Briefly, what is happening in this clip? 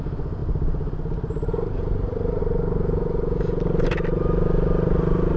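Motorcycle engine running steadily at road speed, picked up by the rider's own camera mic.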